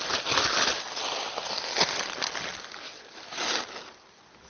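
Plastic bubble wrap rustling and crinkling with sharp crackles as it is pulled out of a cardboard box and handled. It falls quiet about four seconds in.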